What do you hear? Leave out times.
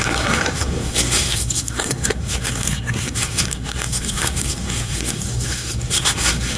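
Hands assembling a 3D puzzle: a scattered run of small clicks, taps and scrapes as pieces are handled and pressed together.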